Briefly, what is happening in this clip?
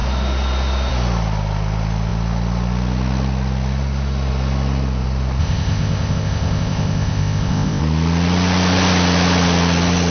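Fendt 820 Vario tractor's Deutz six-cylinder diesel engine running under way.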